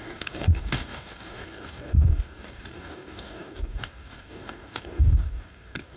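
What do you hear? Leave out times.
Scattered sharp cracks and crinkles of dry forest-floor debris such as twigs and leaves, with a few dull low thumps, as someone moves through and works in the undergrowth.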